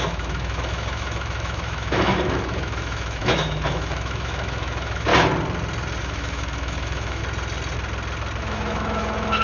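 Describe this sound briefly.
Ford farm tractor engine idling while its front loader handles a steel sawmill carriage, with scattered metal clanks as the carriage is set onto the track.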